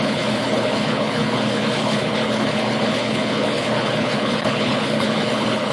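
Steady low hum and hiss of room background noise with a faint steady tone, broken by a single sharp click about four and a half seconds in.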